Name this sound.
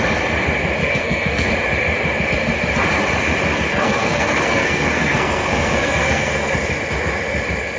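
train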